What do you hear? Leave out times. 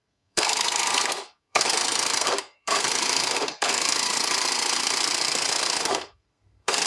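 Hedge trimmer's reciprocating blades running in five bursts as it is switched on and off.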